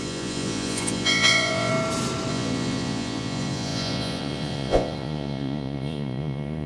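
Steady low engine noise of a coach bus and street traffic. About a second in comes a short bright ringing chime, and near five seconds a single sharp knock.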